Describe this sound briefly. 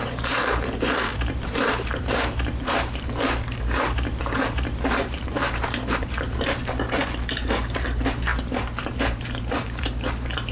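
Close-miked biting and chewing of a fried oyster's crisp batter.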